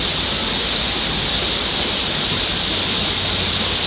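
Steady, even hiss of outdoor background ambience, brightest in the upper-middle range, with no distinct events.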